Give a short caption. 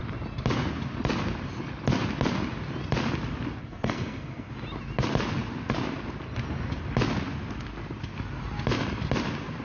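Aerial fireworks bursting at a distance.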